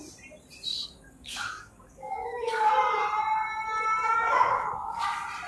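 A long, drawn-out wavering vocal call on a held pitch, starting about two seconds in and lasting about three seconds.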